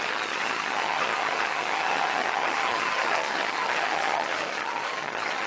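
Football stadium crowd making a dense, steady roar of cheering and clapping, with many pitched calls rising and falling above it.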